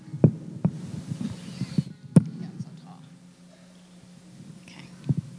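Scattered low thumps and knocks on a live podium microphone as it is handled, over a steady low hum from the public-address system. The loudest thumps come about half a second and two seconds in.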